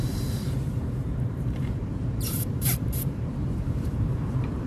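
Steady low background rumble of outdoor noise, with three short hissing rustles about halfway through.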